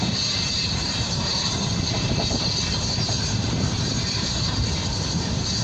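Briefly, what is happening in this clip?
Small saddle-tank steam locomotive running along the line, heard from on board: a loud, steady running noise of the engine working and wheels on the rails.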